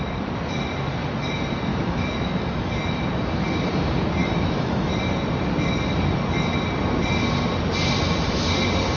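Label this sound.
train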